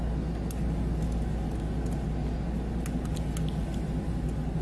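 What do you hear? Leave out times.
A steady low rumble of background noise, with small scattered clicks and ticks from a chinchilla gnawing and handling a cholla-wood chew toy.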